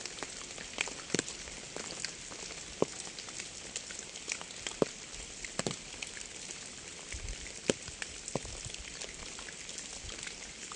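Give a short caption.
Rain falling: a steady hiss with many separate drops striking a surface.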